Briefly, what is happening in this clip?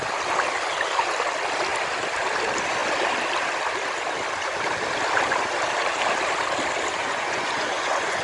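Small waves of the Gulf of Finland lapping and washing over a shallow, boulder-strewn shore, a steady hiss of moving water.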